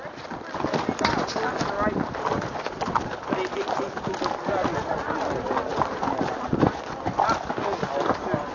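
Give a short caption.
Horses' hooves beating irregularly on a soft grass track as a group of riders moves along, the rider's own horse close to the microphone.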